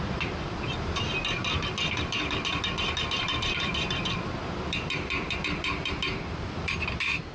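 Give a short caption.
A metal teaspoon clinking against the inside of a stainless steel mug as coffee is stirred: a few single clinks.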